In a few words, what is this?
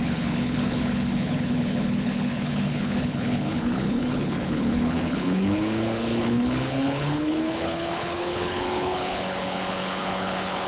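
car engine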